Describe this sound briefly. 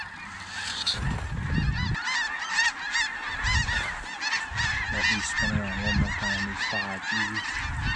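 A large flock of snow geese calling overhead: a dense, unbroken din of many overlapping high honks. Irregular low rumbles come and go through it.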